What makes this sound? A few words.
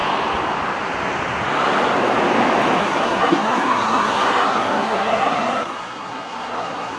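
wind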